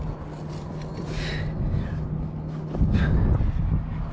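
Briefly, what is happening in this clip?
A rock climber breathing hard on a crack pitch.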